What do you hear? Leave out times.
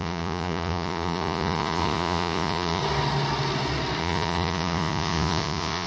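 New Holland T7.235 tractor's six-cylinder diesel engine running under load as it pulls a Lemken reversible plough through hard ground.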